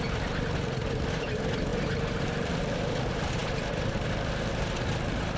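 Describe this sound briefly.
The Murray go-kart's 5 hp Honda overhead-cam single-cylinder engine is running under load at one steady engine speed, with wind noise from the moving kart. The engine sounds awful, and the riders take this as a sign that something is wrong with it.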